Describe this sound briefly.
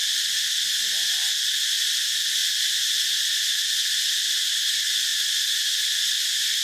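Steady, unbroken chorus of insects, a high-pitched drone that holds the same level throughout.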